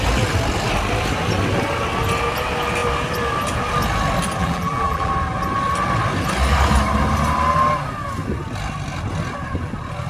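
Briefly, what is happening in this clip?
Diesel farm tractor engines working under load, their pitch rising and falling as the front loader pushes earth.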